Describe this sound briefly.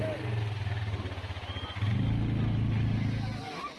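Linhai quad bike (ATV) engine running as it drives over the sand.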